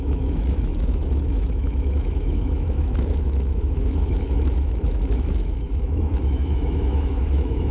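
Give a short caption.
Wind buffeting the microphone of a bike-mounted camera on a fast downhill coast, a steady low rumble that does not let up.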